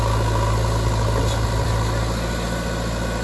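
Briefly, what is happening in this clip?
Diesel engine of a JCB backhoe loader running steadily under working load, its note sagging and picking up again a few times as it digs and swings.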